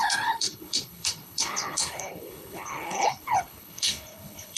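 Hammer driving nails into a wooden pole: a run of sharp knocks, about three a second, then a pause of a couple of seconds before a few more strikes near the end.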